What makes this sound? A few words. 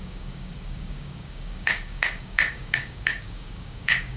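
finger snap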